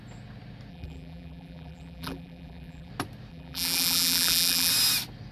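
RIDGID cordless drill/driver running for about a second and a half with a steady whine, driving a screw into a camper door latch. Two light clicks come just before it.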